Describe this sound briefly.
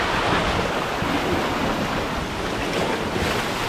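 Ocean surf washing against lava rocks, with wind buffeting the microphone.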